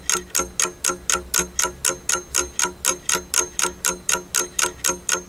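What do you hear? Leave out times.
Clock ticking steadily.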